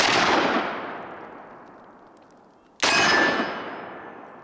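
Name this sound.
revolver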